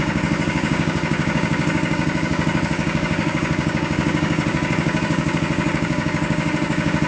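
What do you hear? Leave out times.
ADSON oil-free multi-cylinder piston air compressor, driven by an electric motor, running steadily and pumping up its receiver tank.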